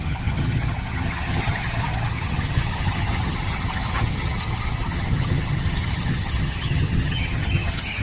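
Water sloshing and splashing steadily around the tyres of a Yakuza Poppy electric scooter wading slowly through shallow floodwater, over an uneven low rumble.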